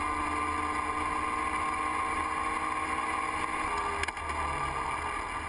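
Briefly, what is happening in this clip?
Motorcycle engine running while the bike is ridden, heard from on the bike. Its note drifts slowly down and back up with road speed.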